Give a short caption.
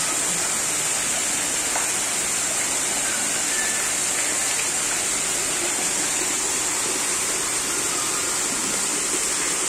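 Artificial waterfall pouring down a rock wall into a pond: a steady rush of falling water, with a constant high hiss above it.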